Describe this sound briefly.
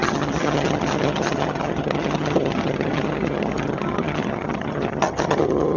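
Wind buffeting the microphone and water rushing along the hull of a Maxi 72 racing yacht under way, a steady dense rush.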